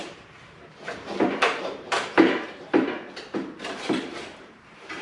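Rear fender of a 1980 Harley-Davidson FLT knocking and scraping against the frame as it is worked loose: a run of about ten irregular clunks, each with a short ring.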